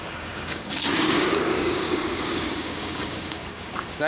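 Small Tim Tim brand chatar firework burning in a cement hole. It flares about a second in with a loud fizzing rush that dies away over the next two seconds.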